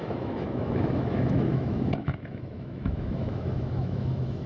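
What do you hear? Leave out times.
Fireworks going off at a distance.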